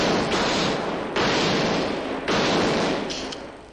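Three pistol shots about a second apart, each loud and ringing on before the next, fading away near the end.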